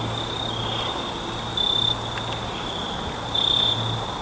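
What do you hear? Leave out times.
Crickets trilling steadily at a high pitch.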